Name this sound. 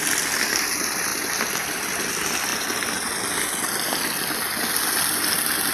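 river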